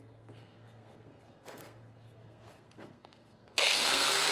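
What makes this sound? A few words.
angle grinder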